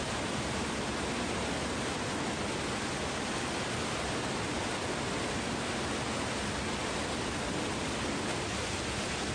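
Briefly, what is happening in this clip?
Steady, loud rush of falling and running water, a continuous even noise with no other distinct sounds.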